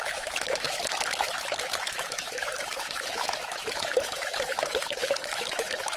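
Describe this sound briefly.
Steady trickling of running water, even and unbroken.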